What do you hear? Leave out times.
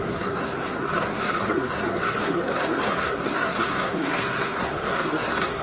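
Brother Rover fibre-processing machine running steadily with alpaca fibre feeding through: an even mechanical hum with several held tones.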